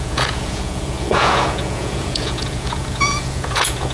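Household iron pressed and slid over pinned, pleated cotton fabric, giving soft hisses. Two short high-pitched chirps come about three seconds apart, and a sharp click comes near the end.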